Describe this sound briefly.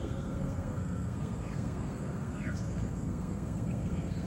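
Forest ambience: a steady low rumble under a constant high insect drone.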